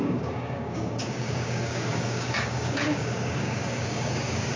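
Espresso machine steam wand hissing steadily, starting about a second in, with two light clicks in the middle.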